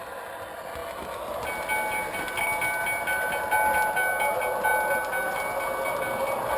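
MTH O-gauge model train running on three-rail track, its rolling noise growing louder. From about a second in, its onboard sound system sounds a signal of several steady tones together, held for about five seconds.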